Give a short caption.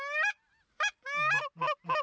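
Goose calls.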